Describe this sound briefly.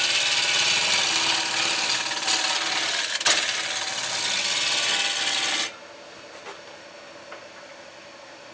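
A wood lathe spinning a Golden Cypress spindle blank while a gouge cuts along it. There are three long stretches of loud cutting noise.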